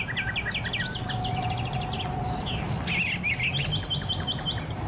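Many caged songbirds chirping and calling over one another in rapid runs of short, high notes and trills. The sound cuts off abruptly near the end.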